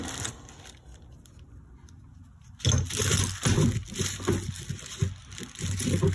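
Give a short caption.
Irregular knocks, clunks and rattles of tools and engine parts being handled on a workbench.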